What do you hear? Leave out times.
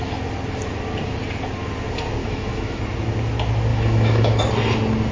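Scattered light clinks and taps of forks and mussel shells against plates and the serving bowl as cooked mussels are picked out and eaten.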